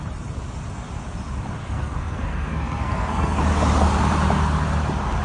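Road traffic: a vehicle passes on the street, its engine and tyre noise swelling to a peak about three and a half seconds in over a steady low hum. The sound breaks off briefly near the end.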